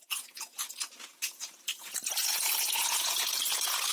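Grape drink with grape pulp poured from a can into a glass of ice: a steady splashing pour that starts about two seconds in, after a few light clicks and taps.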